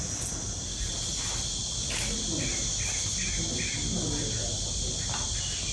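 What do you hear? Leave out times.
Steady, high-pitched chirring of insects in the background.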